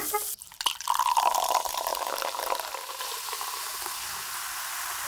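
Carbonated lemon-lime soda poured from a can into a wine glass: a splashing pour, then a steady fizzing hiss as the foam rises in the glass.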